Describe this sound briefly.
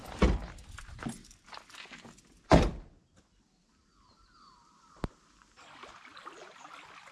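Thunks and knocks of a Ford ute's door and cab.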